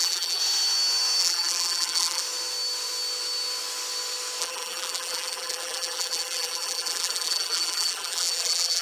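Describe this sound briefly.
Dirt Devil vacuum cleaner running steadily through its hose attachment, with a constant high-pitched motor whine, drawing sand up off doormats.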